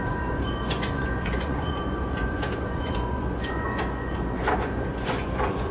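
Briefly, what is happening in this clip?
Light clinks and taps of metal swing-frame parts and a wrench being handled, several of them leaving short ringing tones at different pitches, over a steady background hiss.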